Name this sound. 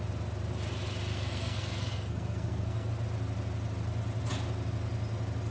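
ATV engine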